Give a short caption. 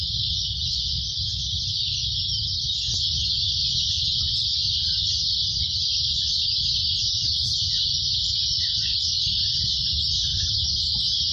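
Insect chorus: a steady, unbroken high-pitched chirring, with a low rumble underneath.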